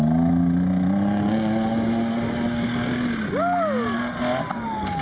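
Off-road pickup's engine revving hard, its pitch climbing and then holding as it drives across grass. About three seconds in, a person cries out in a long falling yell, and a knock or thud follows near the end as the 4x4 rolls over.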